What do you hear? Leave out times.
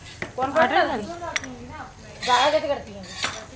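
A spoon stirring and scraping food in a metal pan over the fire, with frying sizzle and occasional clinks of the spoon against the pan.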